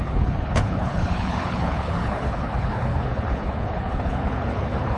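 Steady road traffic noise with a low rumble, and a single sharp click about a second in.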